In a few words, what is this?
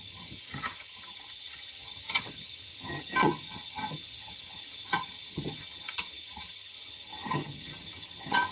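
firewood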